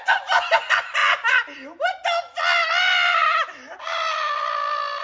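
A man laughing in quick bursts for about two seconds, then letting out two long, high, held cries, the second starting about three and a half seconds in.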